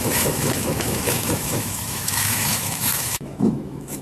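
Meat sizzling and crackling over hot charcoal on a small kettle grill as it is basted. About three and a half seconds in, the sizzle cuts off and a couple of light clicks of a knife and fork on a plate follow.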